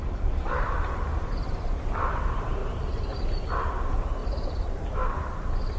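A crow cawing five times, a harsh call about every second and a half. Faint high chirps of small birds sit behind it, over a steady low rumble.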